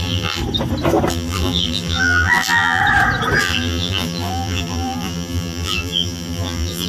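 A rooster crows once, faintly, a held call of about a second and a half starting a little over one and a half seconds in. A few short sharp clicks and taps come before it.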